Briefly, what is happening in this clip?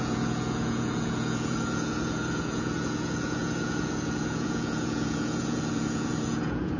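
Truck's 6.7 Cummins diesel running at a raised PTO idle, driving the hydraulics of an Altec bucket boom as it is worked.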